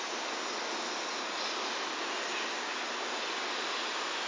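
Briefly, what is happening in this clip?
JNR 443-series KuMoYa 443 electric test car running slowly, heard from a distance as a steady, even rushing noise without distinct beats.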